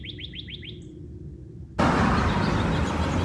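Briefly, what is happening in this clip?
A songbird sings a quick trill of about a dozen down-slurred notes.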